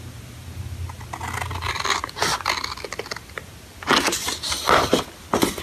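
Scissors cutting through cardstock: a quiet crackling cut, then sharp snips about four and five seconds in, with a couple more shortly after.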